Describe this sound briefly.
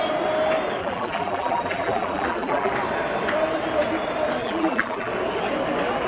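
Ballpark crowd: a steady din of many people talking at once in the stands, with scattered sharp claps or knocks.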